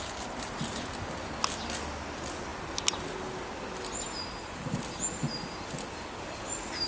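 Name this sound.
bird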